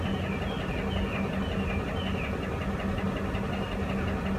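Ford F-150 pickup's engine idling steadily, heard from inside the cab as a low hum. Faint short high chirps come and go over the first half.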